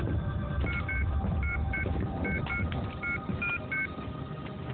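Mobile phone keypad beeping as a number is dialled: nine short two-note touch-tone beeps over about three seconds, starting about half a second in.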